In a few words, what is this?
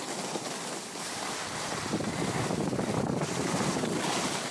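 skiing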